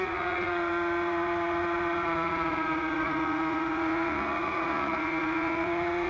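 Sport motorcycle engine held at high revs while the bike is ridden around a racetrack, heard from a camera mounted on the bike, over a steady rush of wind. The pitch sags a little about a second in, stays nearly level through the corner and climbs slightly near the end.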